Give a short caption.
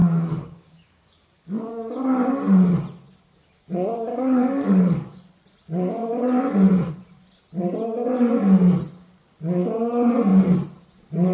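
African lion roaring.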